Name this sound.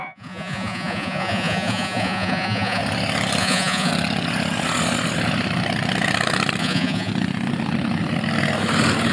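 roller coaster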